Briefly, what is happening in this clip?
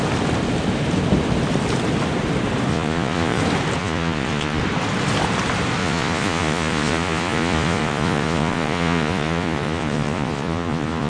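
Ocean surf and wind ambience: a steady rushing wash of breaking waves.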